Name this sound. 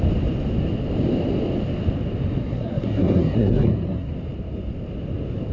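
wind noise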